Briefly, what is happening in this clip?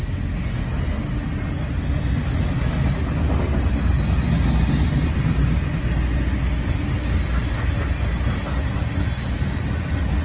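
Freight cars of a long mixed freight train rolling past: a steady, loud rumble of steel wheels on rail.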